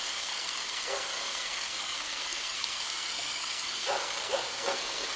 Rataje nad Sázavou, Česko - sníh a psi
procházks ve sněhu pod Pirksteinem kolem psů